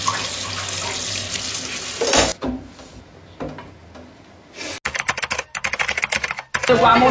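Water running from a kitchen tap into a stainless-steel sink during dishwashing, a steady splashing that ends with a louder gush. Later comes a quick run of short scratchy strokes, followed by people talking near the end.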